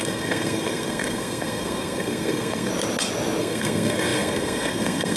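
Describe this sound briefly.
Close rustling of clothing and gear being handled right by the microphone.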